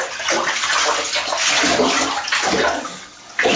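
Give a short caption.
A baby splashing and slapping shallow bath water in a bathtub, in three bouts with short pauses between.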